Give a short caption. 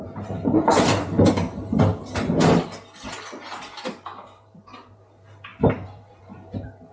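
Kitchen clatter: a run of irregular knocks and clinks from things being handled and set down on a wooden worktop.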